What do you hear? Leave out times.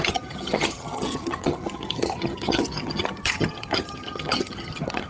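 Close-miked chewing and wet mouth sounds of someone eating naan dipped in butter chicken sauce, with many sharp smacks and crunches.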